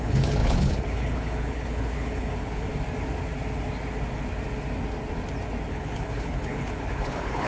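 Inside the cabin of a 1979 Ford Granada 3.0 automatic under way: its 3.0-litre V6 running at a steady low pitch along with road noise, and a brief louder sound about half a second in.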